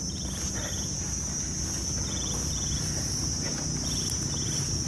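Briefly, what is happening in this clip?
Steady high-pitched insect chorus from the grass field.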